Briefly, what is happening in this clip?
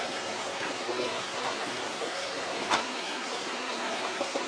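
Steady rush of churning, aerated water in a fish treatment tank.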